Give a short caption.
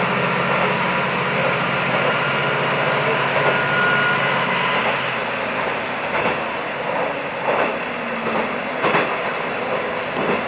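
KiHa 120 diesel railcar under way: a steady engine drone with wheels clicking over rail joints and a faint, slowly rising whine, heard inside a tunnel.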